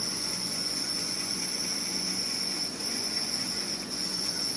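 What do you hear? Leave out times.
CNC abrasive fast-wire foam cutter running steadily as it cuts polyurethane foam.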